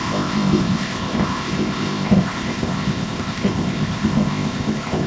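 Milling machine spindle running steadily while a twist drill bores a through hole in a metal block.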